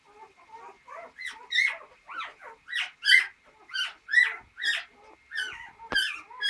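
Week-old standard poodle puppies squealing and crying in quick, short high-pitched squeaks, about two a second, growing loud about a second in: the cries of hungry newborn puppies.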